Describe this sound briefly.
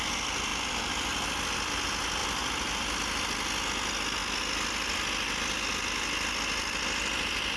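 Massey Ferguson 385 tractor's four-cylinder diesel running steadily, driving a threshing machine, whose constant whir mixes with the engine into one unbroken drone.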